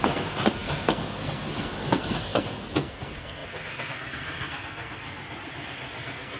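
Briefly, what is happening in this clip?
Steam train passing close by.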